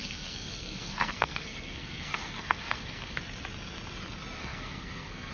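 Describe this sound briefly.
Small DC gear motor of a homemade walking robot running steadily, with scattered light clicks and scrapes as its craft-stick legs step on dirt ground.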